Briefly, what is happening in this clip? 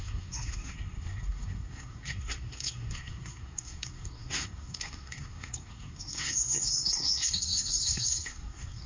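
A dog lapping water at a tap: a long run of small wet clicks.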